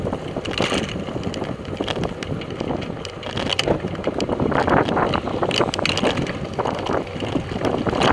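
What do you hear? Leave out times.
Bicycle riding on pavement: steady tyre and road noise with scattered rattles and clicks from the bike, and wind buffeting the microphone in swells.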